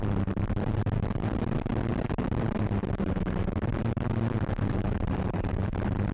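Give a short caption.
Onboard sound of a foam RC RV-8 model airplane in flight: its motor and propeller drone steadily, the pitch wandering up and down with throttle, under a constant noisy hiss.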